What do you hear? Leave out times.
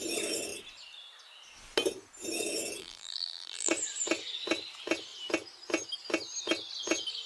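Miniature bricks clinking and tapping as they are set down one by one into a toy truck bed.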